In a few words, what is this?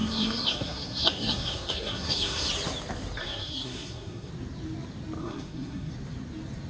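rooster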